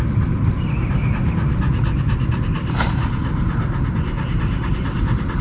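Dry chemical fire extinguisher held upside down with its valve squeezed open, discharging with a continuous rushing hiss of pressurized gas and powder as its pressure is bled off. About three seconds in the hiss turns sharply brighter and higher.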